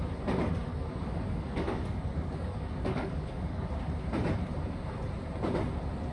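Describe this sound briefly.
JR West 221 series electric train running along the track, heard from inside the leading car.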